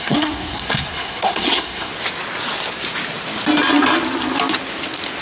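Steel ladle stirring thick fish curry in a large aluminium pot, with several metallic clinks and scrapes against the pot that ring briefly. A longer scraping clatter comes about three and a half seconds in.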